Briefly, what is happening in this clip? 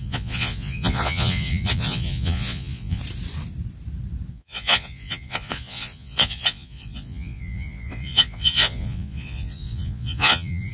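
Dry leaves and twigs crackling and snapping in irregular sharp clicks.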